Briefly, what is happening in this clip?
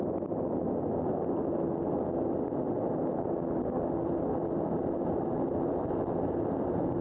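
Bell 206 JetRanger helicopter's Allison 250 turbine and main rotor running steadily at flight power, heard from the cockpit as it lifts off and climbs.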